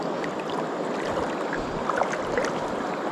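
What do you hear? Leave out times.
Flowing river water, a steady rush.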